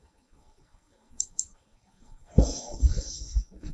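Two quick computer mouse clicks about one and a half seconds in. About a second later comes a louder noisy burst lasting about a second.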